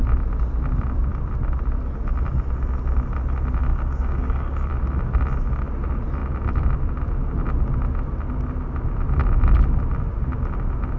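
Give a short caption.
A car driving along a road: steady low rumble of engine and tyres, swelling slightly now and then.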